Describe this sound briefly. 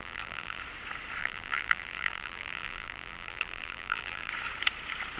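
Water lapping and small splashes close to the surface.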